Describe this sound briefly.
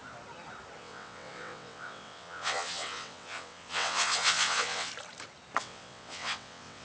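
A hooked trout splashes and thrashes at the water's surface close to the bank.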